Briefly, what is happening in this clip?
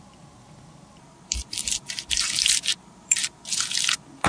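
Close-up handling sounds of lipstick work: repeated short crunching and scraping strokes and sharp clicks, including a metal rod scraping and tapping red lipstick pieces in a small glass beaker.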